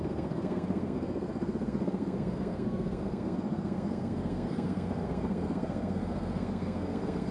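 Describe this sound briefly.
Heavy-lift helicopter hovering overhead with a load slung on a long line, its rotor and turbine engine running steadily and loudly.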